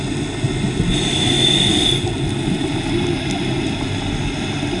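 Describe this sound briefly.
Scuba diver breathing through a regulator, heard underwater.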